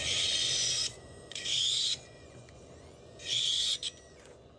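Dental micromotor handpiece with a bur grinding on a milled chrome-cobalt framework held in its disc: four short bursts of high-pitched grinding, each under a second, with pauses between.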